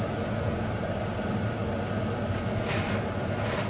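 Steady low appliance hum, with two short scraping, rustling noises near the end as a metal baking tray and wire rack are handled.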